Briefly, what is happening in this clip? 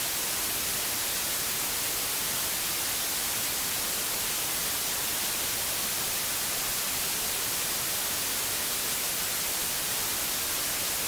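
Steady, even hiss of static from a VHS tape transfer, with no other sound in it.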